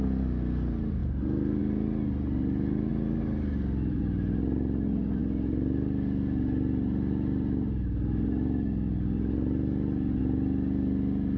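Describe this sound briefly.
Can-Am ATV engine running under way, its pitch dipping and climbing back again and again as the throttle is eased and opened.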